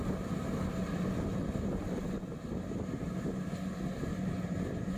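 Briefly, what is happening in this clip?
Kubota DC-70 Plus rice combine harvester running steadily as it cuts and threshes rice: a loud, even diesel engine hum mixed with the noise of the working machinery.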